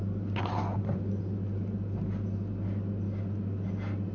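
Hand mixing flour and lukewarm water into a soft yeast pizza dough in a bowl: soft rustles of the shaggy flour with a brief scrunch about half a second in and a sharp click near the end, over a steady low hum.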